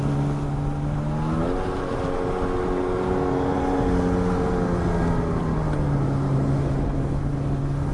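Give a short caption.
A 1999 Sea-Doo GTX Limited's 951 cc two-stroke twin runs hard under way on the water.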